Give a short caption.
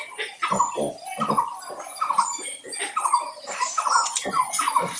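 Bird calls.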